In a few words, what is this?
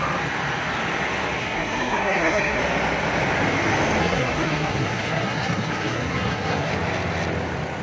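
road traffic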